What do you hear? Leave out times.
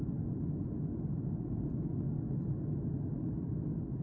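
Steady cabin noise of a Boeing 737 MAX 8 in cruise, heard from a window seat: a deep, even roar of rushing air and the CFM LEAP-1B turbofan engines.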